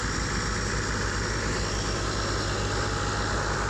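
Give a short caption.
John Deere tractor engine running steadily, driving the grain cart's auger as it unloads corn.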